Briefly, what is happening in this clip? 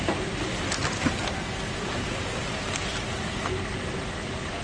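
Apple packing-line conveyor and machinery running steadily, a constant mechanical noise with a faint steady hum, broken by a few sharp clicks.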